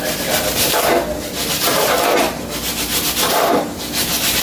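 Cabbage being shredded by hand on a cutting board: three or four rasping strokes, about one every second and a bit.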